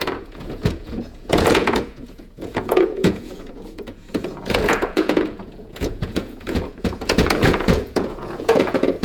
tafelvoetbal in het jongerencentrum
tafelvoetbalspel
playing table soccer in the youth centre